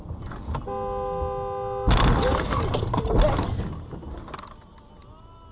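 A car horn sounds a steady tone for about a second, then a sudden loud bang breaks in, with clattering and a second loud hit, dying away over the next two seconds: a car collision.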